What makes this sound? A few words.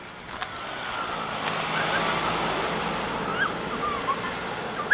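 car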